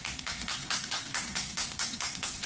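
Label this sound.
clapper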